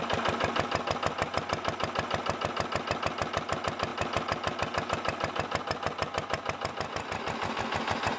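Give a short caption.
Lister LR1 single-cylinder air-cooled diesel stationary engine running with a steady, rapid beat.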